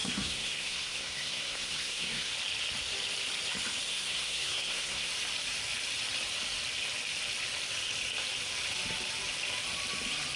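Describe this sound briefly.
Food sizzling in a frying pan, a steady hiss, with a few light knocks of a utensil or pan now and then.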